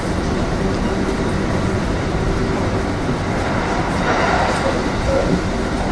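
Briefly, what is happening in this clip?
Kintetsu 3200 series electric train running, heard from on board: a steady rumble of wheels on the rails.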